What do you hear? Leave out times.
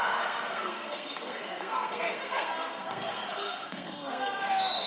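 A basketball bouncing on a hardwood gym floor during play, with players and spectators shouting loudly over it.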